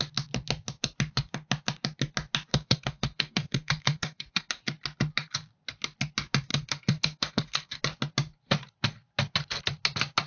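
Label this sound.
building bricks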